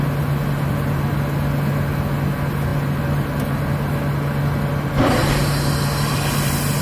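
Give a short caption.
A steady low machine hum while the pneumatic telescopic mast is pressurised and extends.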